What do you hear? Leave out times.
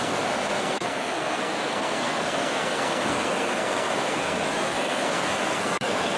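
Small ocean waves breaking and washing up a sandy beach: a steady, even rush of surf.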